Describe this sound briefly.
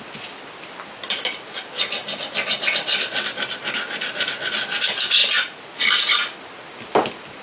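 Small hand-held abrasive stick rubbed in quick back-and-forth strokes along the steel blade of a serrated knife to polish it, a dry rasping scrape.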